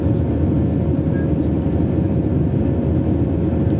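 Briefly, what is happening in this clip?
Steady cabin noise inside an Airbus A321 climbing after takeoff, heard from a window seat beside the wing: the jet engines running and air rushing past the fuselage as an even drone, with a faint steady hum running through it.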